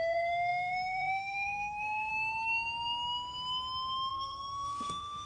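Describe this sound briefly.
Manual defibrillator charging.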